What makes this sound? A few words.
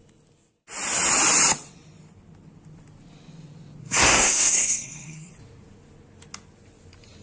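CO2 gas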